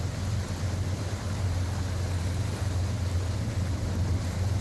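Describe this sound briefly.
Willamette Falls and the white-water rapids below it rushing, a loud, steady roar of water heaviest in the low end, with no break or change.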